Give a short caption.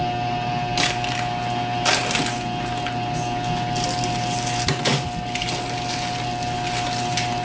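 Items being moved about inside an open refrigerator.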